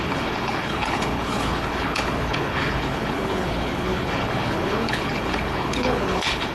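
Plastic toy gun's battery compartment and AA batteries being handled: a few sharp clicks, the loudest near the end, over steady background noise.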